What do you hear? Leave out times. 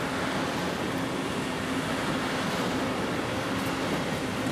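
Electric-hauled Intercity train rolling past.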